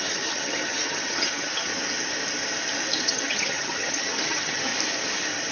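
Bathroom tap running steadily into a sink, the stream splashing over a ceramic water-filter element being scrubbed clean under it.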